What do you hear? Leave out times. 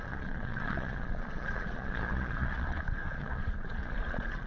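Ocean water sloshing and splashing right at the microphone at surface level, with wind buffeting the microphone.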